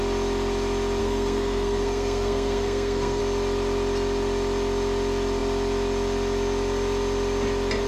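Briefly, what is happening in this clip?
Air compressor running: a steady, loud motor hum with a strong droning tone, unbroken throughout.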